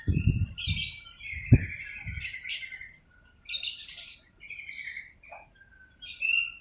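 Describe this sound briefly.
Small birds chirping and twittering over and over.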